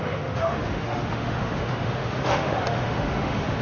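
Steady street traffic noise with faint background voices, and one brief breathy rush of noise about two and a half seconds in.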